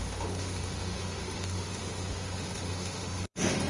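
Tomato-onion masala sizzling steadily in oil in an iron kadai as it is fried down, the oil starting to separate. The sound drops out briefly about three and a half seconds in.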